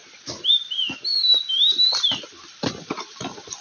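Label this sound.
bird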